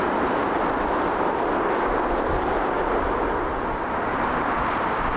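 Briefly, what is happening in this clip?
Jet airliner engine noise throughout.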